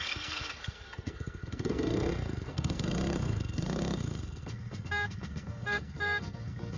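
Engine of a kids' mini motorbike (pocket bike) revving up and down, then running steadily. Three short horn beeps come partway through.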